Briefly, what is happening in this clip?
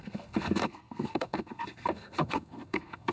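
Screwdriver tip and fingers scraping and clicking against the plastic blower housing while raking debris out of the blower motor resistor opening.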